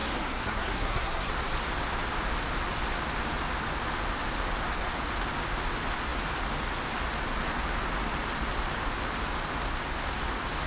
Luttons, UK - thunderstorm ... moving away ...
thunderstorm ... moving away ... xlr sass to zoom h5 ... background noise ...